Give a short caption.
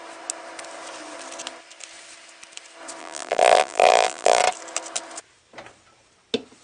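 Handling noises at a knife-finishing bench.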